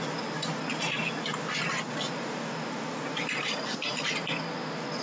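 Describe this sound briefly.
Computer keyboard being typed on: three short runs of quick keystroke clicks.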